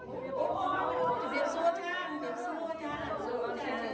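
Several women talking at once, their voices overlapping in a lively chatter.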